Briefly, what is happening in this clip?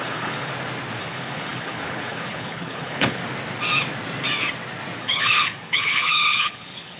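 City street traffic running steadily.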